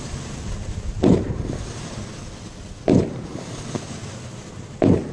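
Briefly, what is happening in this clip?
Glitter Willow Tail 16-shot 1.4G firework cake firing.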